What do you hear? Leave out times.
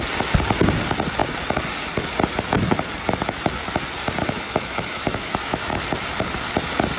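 Ground fountain firework spraying sparks.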